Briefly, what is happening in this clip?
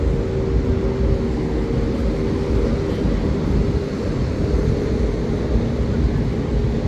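Steady engine drone holding one pitch.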